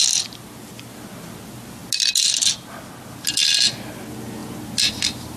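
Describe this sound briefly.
Small plastic building bricks clicking and clattering as pieces are handled and pressed together: scattered sharp clicks.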